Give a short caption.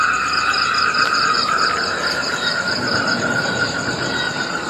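Steady night chorus of crickets.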